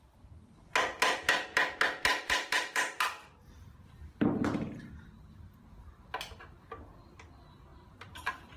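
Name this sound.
hand tools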